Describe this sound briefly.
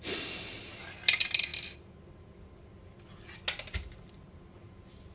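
Aerosol spray paint can hissing in short bursts.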